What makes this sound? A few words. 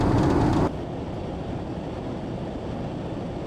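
van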